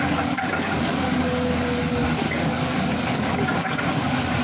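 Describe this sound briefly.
Steady engine noise of a motor vehicle running, even in level throughout, with no revving.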